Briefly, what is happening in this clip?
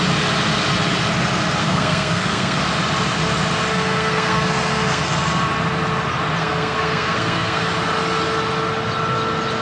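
Claas Jaguar 820 self-propelled forage harvester running under load while chopping maize, a dense steady machine noise.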